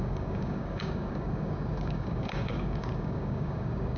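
A few scattered clicks of computer keyboard keys, one about a second in and a couple close together a little past the middle, over a faint steady low hum.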